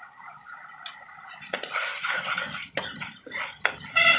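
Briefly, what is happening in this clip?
Metal ladle stirring gravy in a metal kadhai (wok).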